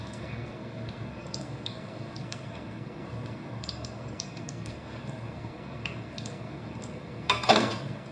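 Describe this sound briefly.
Hot oil in a wok crackling with scattered small pops as pieces of cornflour-and-egg-battered chicken are lowered in to deep-fry.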